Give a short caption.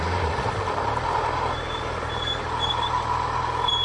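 Motorcycle engine running as the bike rides along at low city speed.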